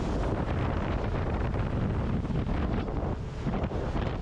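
Heavy wind buffeting the microphone of a boat running at speed, over the steady rumble of its outboard motors and the rush of the wake.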